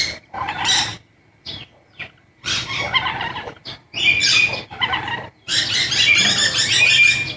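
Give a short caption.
Small parrots calling in a courting pair: a busy run of short, harsh chattering calls and squawks, one after another with brief gaps.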